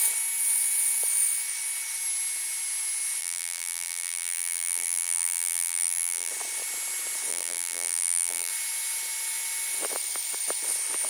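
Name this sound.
hair dryer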